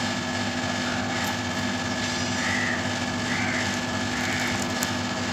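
A steady background hum with two constant tones. Over it come three faint, short, high calls, each rising then falling, about a second apart near the middle.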